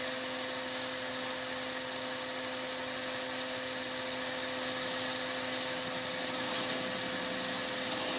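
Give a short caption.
Chinese 7x14 mini lathe running steadily at speed, its motor and gear train giving a steady hum with a high whine on top.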